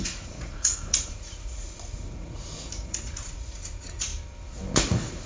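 Scattered light clicks and taps close to the microphone, with a duller bump just after four and a half seconds in.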